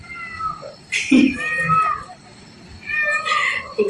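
A cat meowing, three short calls, with a brief knock about a second in.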